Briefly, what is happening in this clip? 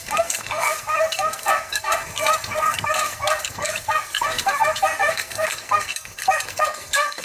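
Beagles baying while running a rabbit's scent trail, several hound voices overlapping in a continuous chorus.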